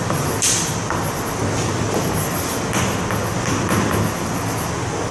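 Chalk writing on a blackboard: a string of short, high scratching strokes and light taps of the chalk, over a steady room hum.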